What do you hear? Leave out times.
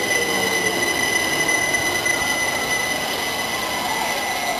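London Overground Class 378 electric train running along the platform and slowing.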